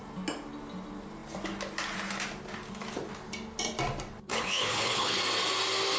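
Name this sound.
hand mixer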